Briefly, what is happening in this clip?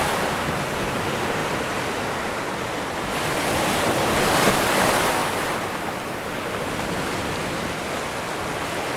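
Ocean surf: waves breaking and washing up the shore one after another.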